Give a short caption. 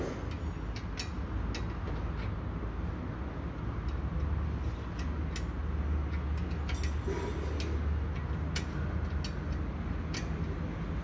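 Scattered light metallic clicks and clinks of hand tools on fittings and brackets in a car's front end, over a steady low rumble of engine-like background noise.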